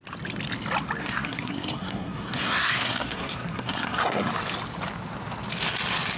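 Shallow water splashing and lapping over a pebbly shoreline, with a few louder splashes, one at a time, as the water is stirred and struck.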